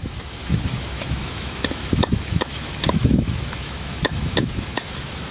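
Kitchen knife chopping on a round wooden chopping board: about eight sharp knocks at uneven intervals, with softer thuds of handling between them.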